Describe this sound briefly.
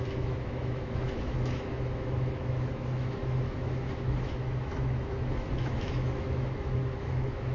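Mercedes-Benz O405GN² articulated bus engine running at a steady, unchanging pitch with a strong low hum. Scattered sharp clicks and knocks sound now and then.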